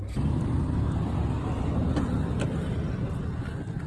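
Steady low outdoor rumble, with two light clicks about halfway through as a car's door handle is pulled.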